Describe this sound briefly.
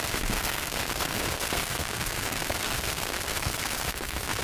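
Heavy rain falling steadily on a flysheet tarp shelter and the grass around it, with the sharp ticks of single drops striking the fabric.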